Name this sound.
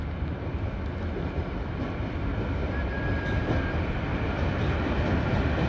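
passenger train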